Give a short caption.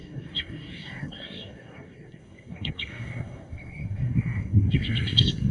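Chicken chick peeping, high short peeps in quick runs of two to four, on and off throughout.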